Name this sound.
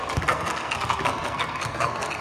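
basketball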